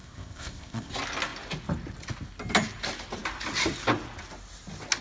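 Cardboard boxes being shoved, scraped and bumped into place in a cargo trailer: irregular scraping and rustling with knocks, the sharpest a little before the middle and near the end.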